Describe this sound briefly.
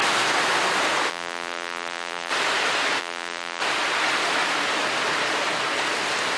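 Sea surf washing onto the shore, a steady rushing noise of breaking waves.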